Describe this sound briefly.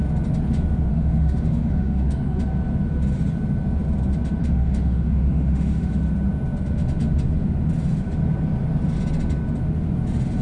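A passenger ferry's engines drone steadily under way, with a thin steady whine above the low rumble, mixed with rushing wind and water from the wake.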